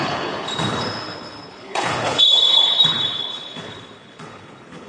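Basketball thuds echoing in a gym, then a loud, shrill referee's whistle blast about two and a half seconds in that fades away.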